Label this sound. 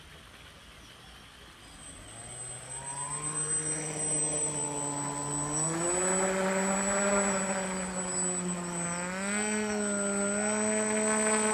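model airplane motor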